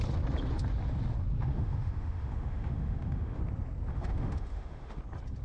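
Wind buffeting an action-camera microphone while a mountain bike rides fast downhill, with knocks and rattles from the bike and trail scattered through it. The rush dies down over the last two seconds.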